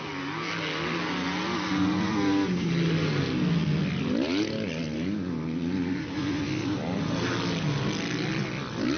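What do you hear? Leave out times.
Several motocross bikes racing around a dirt track, their engines revving up and dropping off over and over as the riders accelerate, shift and brake around the course.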